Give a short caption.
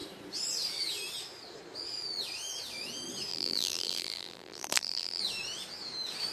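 Several small birds chirping and calling in quick, overlapping high notes.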